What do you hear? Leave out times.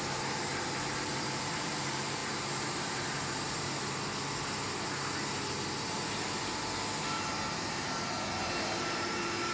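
Wood-Mizer WM3500 industrial band sawmill running steadily with a hissing machine noise while a log is sawn.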